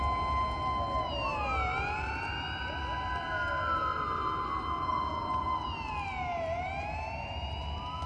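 Police sirens wailing, their pitch sweeping slowly down and up, dipping about one and a half seconds in and again near the end, over a steady high tone and a low rumble.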